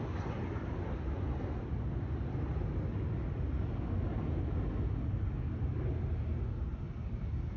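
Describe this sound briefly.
An airplane passing low overhead.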